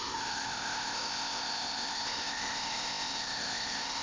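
FPV racing quadcopter's electric motors and propellers whining loudly, heard through the onboard camera; the pitch lifts briefly just after the start with a throttle change, then holds steady.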